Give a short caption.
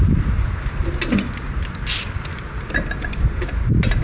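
Socket ratchet clicking in quick runs as a bolt is tightened.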